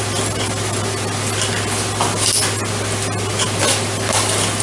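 Fresh spinach leaves being torn and handled by hand, a few faint rustles and soft snaps, over a steady low hum.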